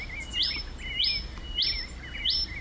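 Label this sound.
bird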